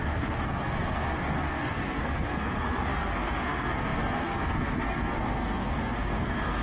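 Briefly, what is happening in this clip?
Steady noise of heavy multi-lane highway traffic, cars and lorries passing below, with wind noise on the microphone.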